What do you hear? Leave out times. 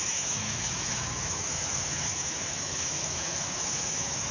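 Several modified cars driving through a wet intersection one after another, their engines rising and falling in pitch as each pulls away and revs. A steady hiss of tyres on the wet road and rain runs underneath.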